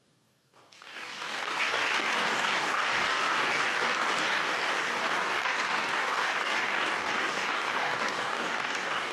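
Concert hall audience applauding at the close of an orchestral and choral piece: after a second of near quiet the clapping breaks out, builds quickly, holds steady and dense, then fades away near the end.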